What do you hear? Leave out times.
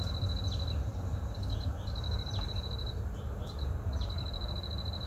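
Rural pond-side ambience.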